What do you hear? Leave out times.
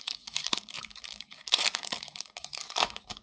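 Foil Pokémon booster pack wrapper crinkling and tearing as it is opened by hand, with a dense rustle and a few sharper crackles.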